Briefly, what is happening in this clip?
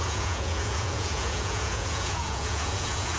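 Mine-train roller coaster running on its track through a cave, a steady loud low rumble with rushing noise.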